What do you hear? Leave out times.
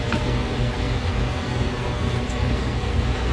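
Golden retriever sniffing at close range to a GoPro on his harness, over a steady low rumble of the camera rig moving with the dog.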